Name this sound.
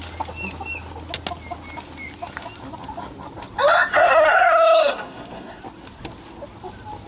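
rooster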